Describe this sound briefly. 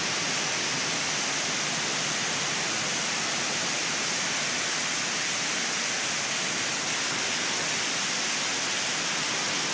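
Floodwater rushing in a torrent, a loud steady noise without a break.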